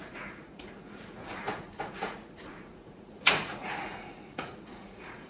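Hands working SATA power cables and their plastic connectors at the drive bays of a PC case: a string of sharp plastic clicks and knocks with cable rustling between them, the loudest click a little past halfway.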